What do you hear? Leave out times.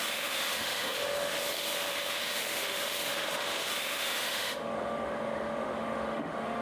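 Hose-fed hand tool working a stone block.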